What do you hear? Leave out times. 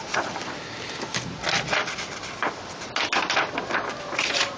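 Clear plastic packaging crinkling and origami paper sheets rustling as they are handled and slid out.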